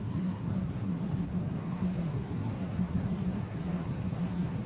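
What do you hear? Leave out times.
Steady low mechanical hum of car wash machinery, even and unbroken throughout.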